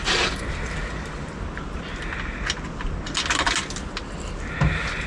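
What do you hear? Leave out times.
Scattered light clicks and rattles in a few short clusters, with some rustling, over a low steady rumble.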